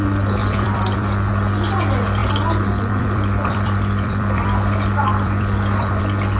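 Aquarium filter pump running with a steady low hum, with water trickling and dripping in the tank.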